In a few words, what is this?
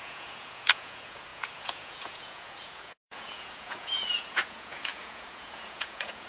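bird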